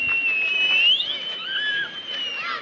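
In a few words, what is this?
whistle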